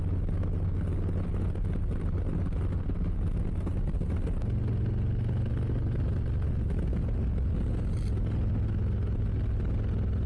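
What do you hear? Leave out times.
Harley-Davidson Low Rider S's Milwaukee-Eight V-twin running through Cobra RPT slip-on exhausts while the bike is ridden, a loud, deep engine note whose pitch shifts up and down a few times with the throttle.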